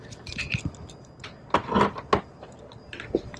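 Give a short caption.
Battery charger's jump-lead clamps being unclipped and their leads handled: scattered clicks and rattles.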